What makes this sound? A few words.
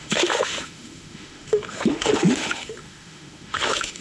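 water splash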